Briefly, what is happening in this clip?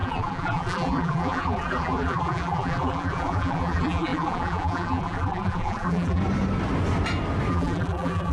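Busy street-market ambience: many people talking at once over a steady low rumble.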